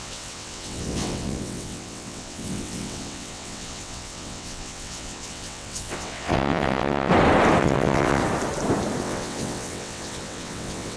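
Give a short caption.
Heavy rain falling steadily.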